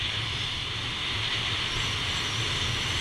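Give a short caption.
Wind rushing over a body-mounted camera's microphone during a fast downhill run on snow, mixed with the hiss of sliding over the snow.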